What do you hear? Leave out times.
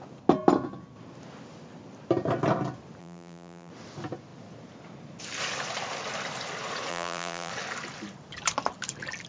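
Hands-on cooking sounds.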